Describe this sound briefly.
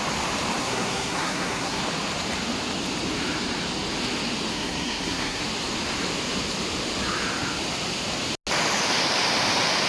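Steady rushing of water falling over a small waterfall.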